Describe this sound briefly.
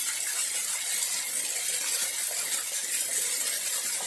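Water from a natural mountain spring spilling down a small rocky cascade: a steady, close splashing and spattering rush, bright and hissy.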